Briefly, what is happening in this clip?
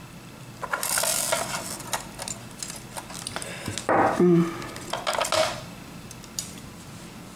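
Thin craft wire and small tools being handled.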